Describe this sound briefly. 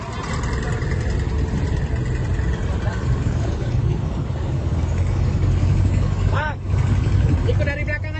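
Motorboat engine running steadily with a low hum, over wind and water noise. Voices call out briefly several times across the sea.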